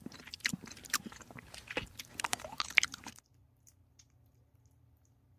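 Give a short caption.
A kitten chewing wet chunks of canned fish cat food, with fast, close, wet smacking and clicking.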